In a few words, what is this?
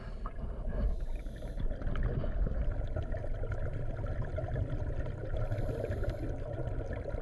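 scuba regulator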